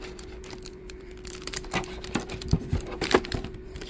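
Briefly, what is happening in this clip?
Clear plastic zip-lock bags of board-game pieces crinkling as they are handled.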